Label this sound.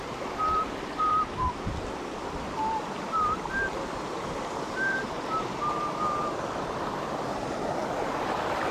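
creek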